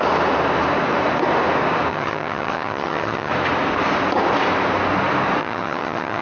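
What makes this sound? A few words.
tennis racket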